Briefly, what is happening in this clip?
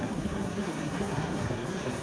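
Large military transport helicopter flying low: steady rotor and turbine engine noise, with wind buffeting the microphone.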